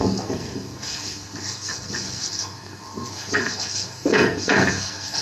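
Marker pen scratching on a whiteboard as words are written, with a couple of louder strokes about four and a half seconds in.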